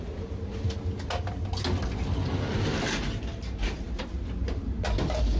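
Amtrak Superliner's sliding end door between cars being passed through, with several sharp knocks and clatters over a steady low rumble that swells near the end.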